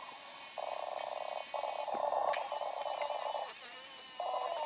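Small hand-held grinder with an abrasive disc grinding the steel rear axle tube down to bare metal for welding, a steady hiss with a brief break about two seconds in.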